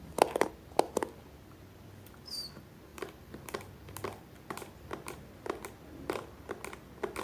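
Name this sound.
scissors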